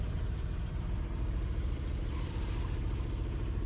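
Yamaha outboard motor running steadily at cruising speed, pushing a sailboat through calm water, with an even low drone.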